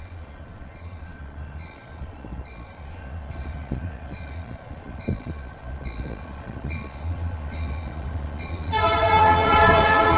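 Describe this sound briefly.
Diesel freight locomotive approaching and passing with autorack cars: the engine rumble builds.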